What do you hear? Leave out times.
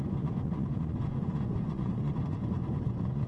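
Steady low roar inside the cabin of a Boeing 777-300ER in flight, climbing at about 28,500 ft: rushing airflow over the fuselage with the GE90-115B engines at climb thrust beneath it, and a faint steady tone in the noise.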